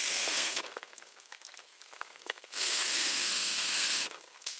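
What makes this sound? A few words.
rain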